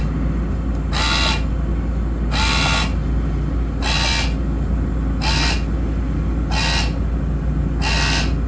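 Small electric motor of an automatic laser cat toy whirring faintly in short bursts, seven times, a little over a second apart, as it swings the laser dot to a new spot.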